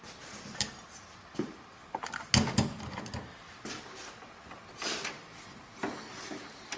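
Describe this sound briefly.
Irregular clicks, taps and rustles of hands and pliers working on car wiring.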